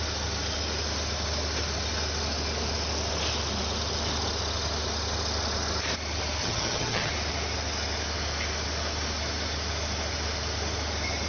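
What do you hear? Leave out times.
A standing train's engine idling: a steady, unchanging low hum.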